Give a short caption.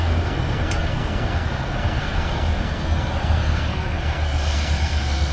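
Diesel truck engines labouring up a hill as heavy trucks pass.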